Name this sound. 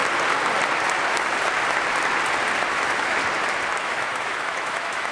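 applause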